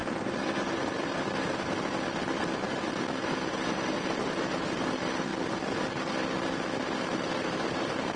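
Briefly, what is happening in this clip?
Engine and propeller of a Tucano ultralight aircraft running steadily in flight, heard from on board.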